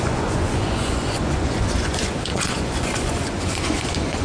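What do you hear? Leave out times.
Low, steady rumble inside a moving car's cabin, with a few small clicks and rustles scattered through it.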